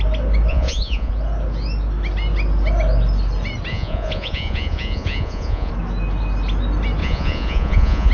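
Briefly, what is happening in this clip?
Caged canary and European goldfinch chirping and twittering: many quick, short calls and sliding notes, over a steady low rumble.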